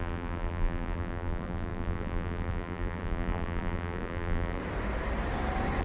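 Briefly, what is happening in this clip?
Steady outdoor town ambience: a low, even rumble of distant road traffic.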